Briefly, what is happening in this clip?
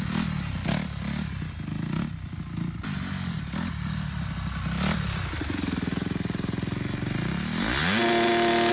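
Small dirt bike and mini bike engines running and revving through a run of short clips, each cut off abruptly by the next.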